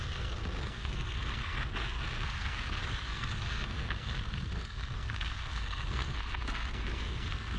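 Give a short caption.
Mountain bike riding a gravel desert trail, heard through a handlebar-mounted GoPro Hero 8: wind buffets the microphone with a constant low rumble, and the tyres crunch and rattle over the dirt and stones.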